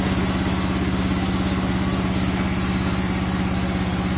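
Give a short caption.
A sawmill band saw running steadily while ripping a long mahogany plank: a constant mechanical hum under a continuous high sawing hiss.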